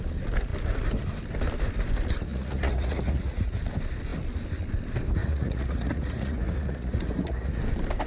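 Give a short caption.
Downhill mountain bike running fast down a rooty dirt trail: wind rushing over the microphone, with the tyres, chain and frame rattling and knocking continuously over roots and bumps.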